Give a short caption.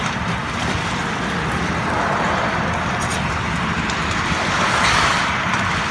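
Caterpillar tracked excavator's diesel engine running steadily while it tears into a house.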